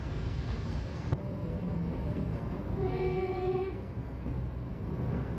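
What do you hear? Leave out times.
Diesel railcar running, heard from inside the passenger compartment: a steady low rumble of engine and wheels on the track.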